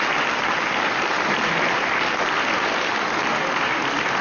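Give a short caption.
Standing ovation from a chamber of senators.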